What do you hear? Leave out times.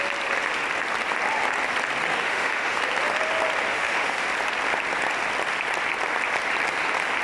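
Large theatre audience giving sustained applause, a dense steady clapping with a few voices calling out faintly within it.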